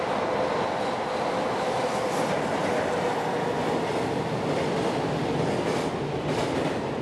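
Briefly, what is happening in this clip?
A long container freight train passing at speed with a steady rumble of wheels on rail.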